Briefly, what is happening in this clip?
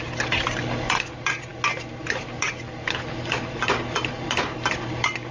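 Wire potato masher mashing boiled broccoli and cauliflower with butter in a stainless steel pot.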